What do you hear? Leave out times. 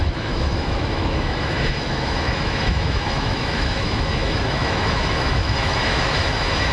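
Boeing F/A-18 Super Hornet's twin General Electric F414 turbofans at low taxi power: a steady jet whine and rush.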